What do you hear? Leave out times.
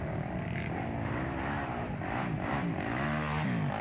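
Racing quad (ATV) engines revving hard as the quads ride through a muddy track. The pitch sweeps up and down with the throttle a few times.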